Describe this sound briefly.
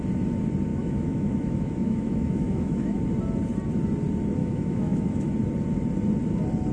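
Jet airliner cabin noise in flight: the steady, loud rushing drone of the turbofan engines and airflow, with a thin steady whine above it.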